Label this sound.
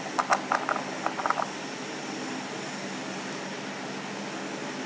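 room noise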